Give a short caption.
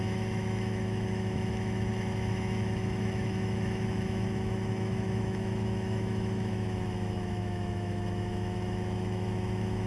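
Ultralight flying-boat trike's engine and propeller running steadily in flight.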